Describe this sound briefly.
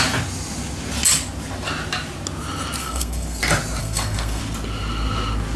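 Small plastic and metal smartphone parts being handled during reassembly: a few light clicks from parts pressed into place.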